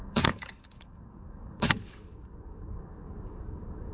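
Three sharp air rifle shots from a .22 Rainson Edge-X, the second about a second and a half after the first and the third about two and a half seconds later. Each is followed closely by a fainter tick, the pellet striking the target.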